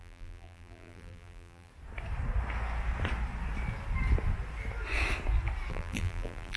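Low rumbling noise on a handheld camera's microphone as it is swung and carried along, starting suddenly about one and a half seconds in, with a few light ticks and faint distant voices.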